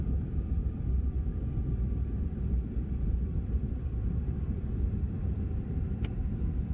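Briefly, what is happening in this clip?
Cabin noise of a CRJ200 regional jet rolling along the runway after landing, heard from inside the cabin: a steady, loud low rumble from the wheels and the rear-mounted turbofan engines, with a faint whine slowly falling in pitch.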